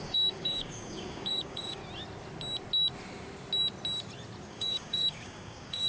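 Drone remote controller giving short double beeps about once a second, its alert while the drone is on return-to-home after losing signal. A steady background hiss runs underneath.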